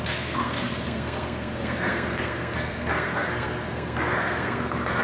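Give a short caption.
Table tennis rally: the ball clicking off paddles and the table in a quick, uneven series of sharp ticks.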